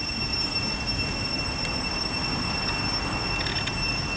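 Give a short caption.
Steady low rumble that grows slightly louder, with a thin steady high-pitched whine over it and a few faint ticks.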